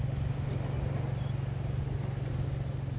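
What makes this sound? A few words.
ATV engine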